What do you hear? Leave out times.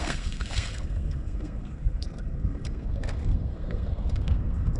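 Wind buffeting the microphone on a bass boat's deck, with water lapping against the hull and a faint steady hum underneath.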